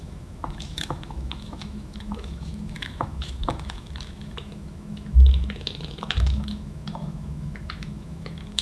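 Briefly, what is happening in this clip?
Close-up kitchen handling sounds of cream being worked onto a cake: sparse soft scrapes and clicks of a metal offset spatula.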